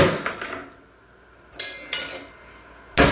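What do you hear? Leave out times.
The bottom of a stainless steel saucepan pounding a slice of raw meat flat on a wooden cutting board, used as a meat mallet. There are about fifteen sharp blows in a fairly steady rhythm, each dying away quickly.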